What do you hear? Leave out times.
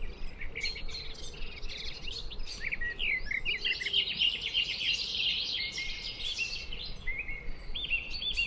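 A dense, continuous chorus of small songbirds chirping and twittering.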